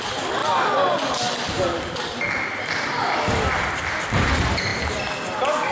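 Table tennis rally: the ball clicking off bats and table in a quick exchange, over a steady hubbub of voices in a large echoing hall.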